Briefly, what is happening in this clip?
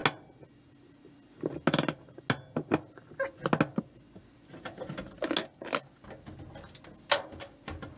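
Steel parts and hand tools handled on a wooden workbench: scattered clinks, clunks and knocks.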